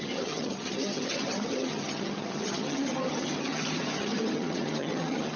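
Indistinct chatter of several people talking at once under a steady background hiss, with a few brief clicks about a second in.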